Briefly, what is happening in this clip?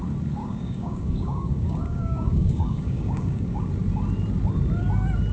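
Animal calls.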